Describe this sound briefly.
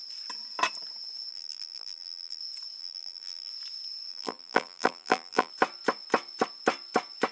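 Cleaver blade chopping garlic on a wooden cutting board: a few single knocks.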